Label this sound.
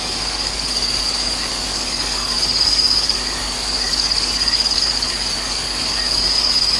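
insects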